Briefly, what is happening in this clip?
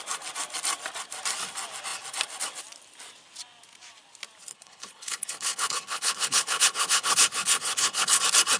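Hand pruning saw cutting through a dead log in quick back-and-forth strokes. A run of strokes, a pause, a longer and louder run.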